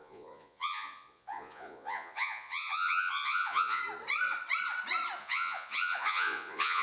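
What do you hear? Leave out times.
Three-week-old Jamthund (Swedish Elkhound) puppies whining and yelping.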